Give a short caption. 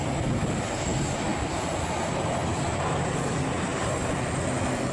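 Twin turboprop engines of a Citilink ATR 72-600 running with propellers turning, a steady engine whine and propeller noise.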